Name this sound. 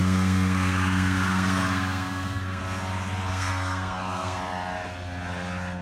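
paramotor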